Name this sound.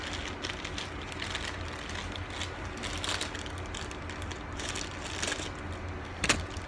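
room noise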